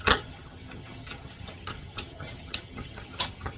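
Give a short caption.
Irregular light clicks and taps with brief rustling as electrical wires are handled inside a griddle's open metal housing.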